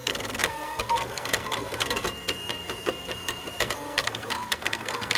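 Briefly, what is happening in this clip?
Ultimaker 3D printer at work, its stepper motors whining in short runs of steady tones that keep changing pitch as the print head darts about, over a dense rapid clicking.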